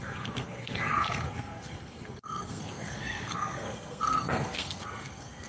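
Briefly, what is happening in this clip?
Birds and insects chirping, with short repeated calls and a few rising-and-falling whistles. Light clicks and crinkles of paper roll caps being peeled open by hand.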